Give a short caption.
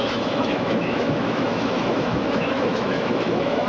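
Steady machine-room noise from a television station's equipment racks and reel-to-reel videotape machines: a loud, even whir of cooling fans and running machinery with a faint low hum.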